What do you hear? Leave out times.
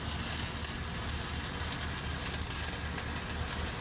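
An engine running steadily at idle speed, with the fine crackle of shielded metal arc (stick) welding arcs on steel pipe over it.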